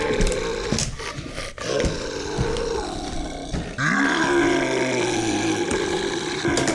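Zombie growls: long, guttural vocal growls and groans that bend up and down in pitch, a new growl rising about three and a half seconds in, with a few sharp knocks.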